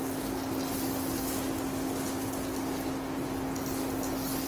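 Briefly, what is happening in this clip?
Coarse moong dal and gram flour frying in oil in a nonstick pan, stirred with a wooden spatula: a steady sizzle with scraping of the spatula, over a constant low hum.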